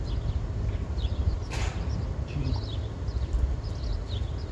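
Small birds chirping in short, high calls, scattered throughout, over a steady low rumble. One short, sharp noise about two seconds in.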